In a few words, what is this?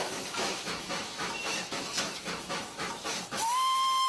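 steam locomotive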